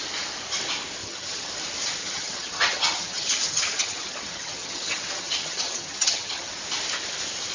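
Steady hiss from the chamber's microphone feed, with scattered faint clicks and rustles of papers and small items being handled at the councillors' desks, busiest about three seconds in and again near six seconds.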